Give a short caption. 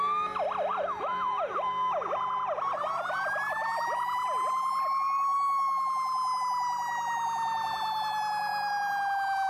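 Fire truck sirens from passing apparatus.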